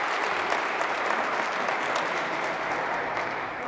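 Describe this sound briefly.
A loud, even rushing noise that slowly fades.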